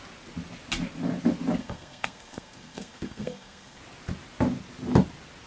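Scattered light taps and clicks with a few louder thumps about two-thirds through and near the end: a small flashlight being handled by a baby vervet monkey and knocked against a tile floor.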